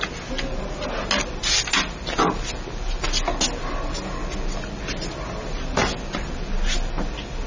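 Scattered sharp clicks and light knocks, about seven in all, the loudest about two seconds in, over a low steady hum.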